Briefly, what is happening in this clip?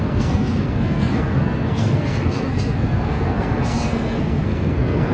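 Norfolk Southern freight train of autorack cars rolling past: a steady rumble of wheels on rail, with a few short high-pitched squeaks from the wheels.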